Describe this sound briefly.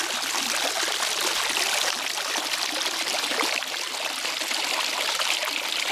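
Water from a three-tier garden fountain splashing and trickling steadily down into its basins.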